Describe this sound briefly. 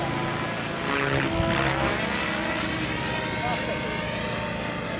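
Radio-controlled model helicopter flying aerobatic manoeuvres, its motor and rotor whine shifting slowly up and down in pitch.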